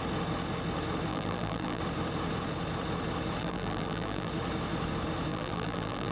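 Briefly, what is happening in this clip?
A lifted Ford Super Duty pickup towing a car trailer drives off, its engine and tyres heard steadily.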